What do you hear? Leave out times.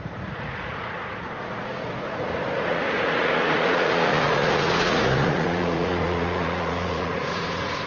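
Peugeot 306 Break estate car driving past.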